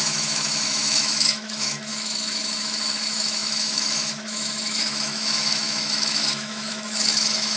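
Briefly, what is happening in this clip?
Wood lathe running with a steady motor hum while a hand-held turning tool cuts into a spinning segmented wooden vessel, making a continuous rasping scrape as shavings come off.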